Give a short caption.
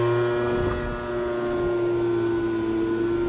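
Tuned 50cc two-stroke scooter engine of a PGO Hot 50 with a 70cc kit and a power filter, running while the scooter is ridden.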